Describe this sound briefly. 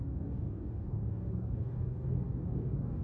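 Steady low rumble of a motor vehicle engine running, with a faint pitched hum that drifts slightly in pitch.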